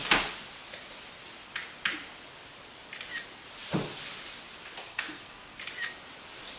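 Smartphone camera shutter firing, a quick double click every couple of seconds as photos are taken by remote. Two louder soft thumps come about half a second in and halfway through.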